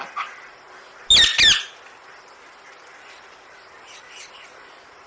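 Caged green parakeet giving two loud, harsh squawks in quick succession about one and a half seconds in, with a few faint short chirps before and after.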